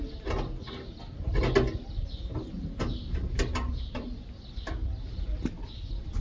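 Several sharp clicks and light knocks from hands working electrical wires at a window-mounted evaporative air cooler, with birds calling and chirping in the background.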